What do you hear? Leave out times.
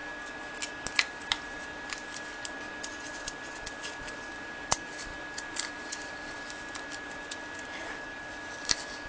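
Sparse, irregular light snips and clicks of small scissors and paper being handled, as tiny pieces of foam adhesive are trimmed and pressed onto a cardstock panel, over a faint steady hum.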